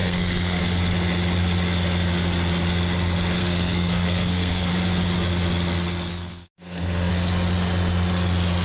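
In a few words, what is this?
boat engine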